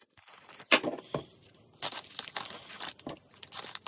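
Clear plastic sticker sleeve crinkling and rustling as paper stickers are slid into it and handled, in two irregular bursts with a brief lull between.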